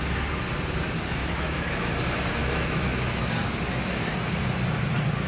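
Steady low roar of a gas stove burner heating a wok of frying rice, with an even rumble and no breaks.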